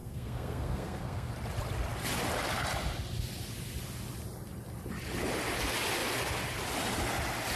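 Small sea waves washing onto the shore, swelling up twice, about two and a half seconds in and again around five and a half seconds in, over wind rumbling on the microphone.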